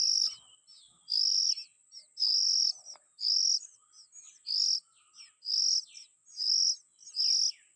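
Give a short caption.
Oriental magpie-robin nestlings begging at the nest: short, high, evenly spaced calls.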